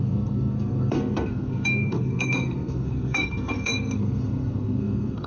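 Glass drink bottles clinking against each other as they are handled, about seven sharp knocks, several leaving a brief ringing tone. A steady low hum runs underneath.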